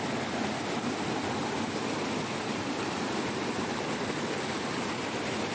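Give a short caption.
Mountain stream rushing over rocks, a steady loud rush of whitewater.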